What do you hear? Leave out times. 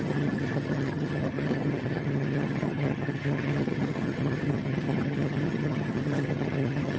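Indian Railways passenger coach running along the track at speed, heard from the open window close to the coach side: a loud, steady rumble and clatter of wheels on the rails.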